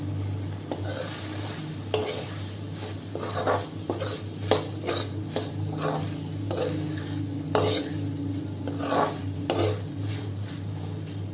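A spoon stirring and scraping okra and masala around a metal kadhai, in a string of irregular scrapes and knocks against the pan, over a low steady hum.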